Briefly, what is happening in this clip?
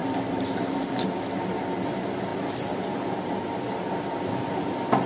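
A person eating rice by hand: chewing and fingers working food on a plate, with two short sharp clicks, over a steady background hum.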